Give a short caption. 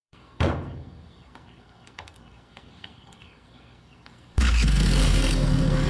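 A single sharp hit that fades away.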